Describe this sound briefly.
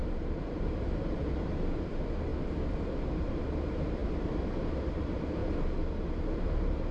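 Interior noise of a double-decker bus in motion, heard from the upper deck: a steady low engine drone with road and rumble noise, unbroken throughout.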